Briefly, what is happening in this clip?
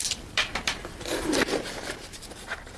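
A cardboard mailer box being handled and turned over on a table by hand: a few scattered, quiet scrapes and rubs of cardboard.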